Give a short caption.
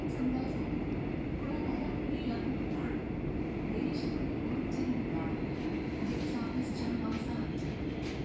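Interior running noise of a Korail Line 3 electric subway car (Woojin-built, IGBT-inverter trainset 395) travelling through a tunnel: a steady loud rumble of wheels on rail with scattered clicks and knocks.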